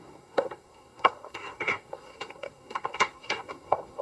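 An LED headlight bulb being pushed into the socket of a plastic headlight housing and twisted into place, its base scraping and clicking against the housing. The sound is faint: a dozen or so small, irregular clicks.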